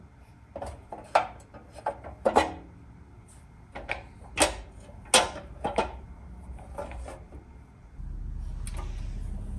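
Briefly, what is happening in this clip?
Sharp clicks and clacks of the pressed-steel Tonka garbage truck's lever and body parts being worked by hand.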